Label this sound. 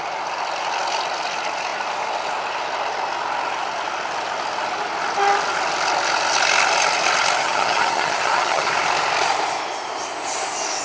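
diesel locomotive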